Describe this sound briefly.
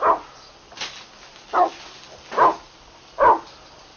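A dog barking: about seven short single barks at uneven intervals.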